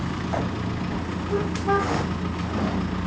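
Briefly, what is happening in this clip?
Diesel engine of a JCB telehandler running while the machine drives and carries a log.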